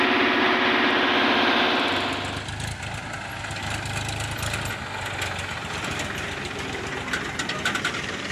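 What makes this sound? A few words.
tractor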